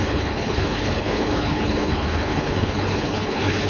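A steady low hum and rumble of room background noise, unchanging throughout, with no speech.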